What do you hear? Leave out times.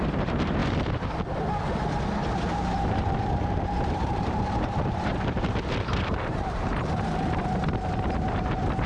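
Racing kart engine running at speed, heard from the driver's seat. Its pitch rises and falls slowly as the kart speeds up and slows through the corners, under wind buffeting on the microphone.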